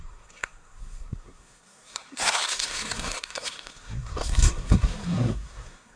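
Wrapper crinkling around a sausage and egg burrito as it is handled and eaten, with a few faint clicks at first and a louder rustle about two and a half seconds in. A low rumble, the loudest sound, follows from about four seconds to shortly before the end.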